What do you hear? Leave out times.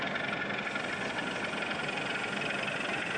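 Model Class 37 diesel locomotive running slowly, with a steady diesel-engine sound, over the constant background noise of a busy exhibition hall.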